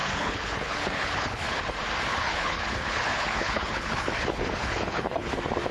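Strong wind buffeting the microphone, a steady loud rumble, over the rush of rough sea surf breaking on rocks.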